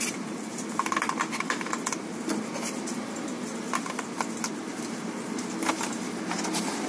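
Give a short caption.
A clear plastic CPU tray being handled: scattered clicks and crackles of the thin plastic flexing, and light taps as processors are set into its pockets.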